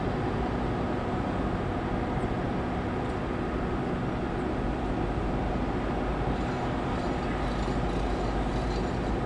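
Steady, loud mechanical drone of running airport machinery, with a few faint steady tones in it, and one sharp clank near the end.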